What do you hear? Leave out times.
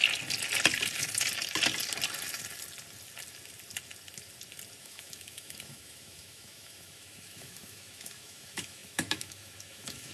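Breaded pollock croquettes deep-frying in hot oil.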